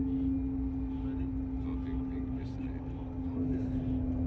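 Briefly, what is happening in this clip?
Coach bus heard from inside the cabin: a steady engine drone with a strong held hum over low road rumble.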